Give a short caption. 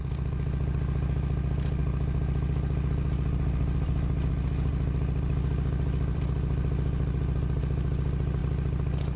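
Harley-Davidson Shovelhead FLH's air-cooled 45-degree V-twin engine running steadily while riding.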